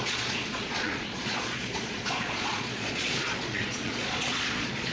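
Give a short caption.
Several cats eating wet food from metal bowls: a steady run of quick, wet chewing and lapping clicks.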